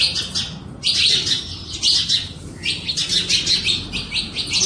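Small birds chirping in quick runs of high, repeated notes, several runs with short pauses between them.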